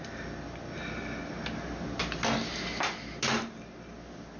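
A few sharp clicks and knocks as the cassette recorder's case and chassis are handled and lifted apart, the loudest about two and a half and three and a half seconds in.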